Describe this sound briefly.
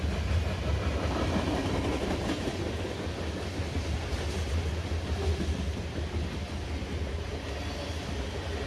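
Heavy CN freight train rolling past, a steady low rumble of wheels on rail.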